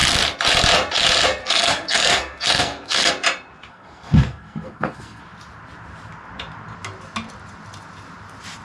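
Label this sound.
power driver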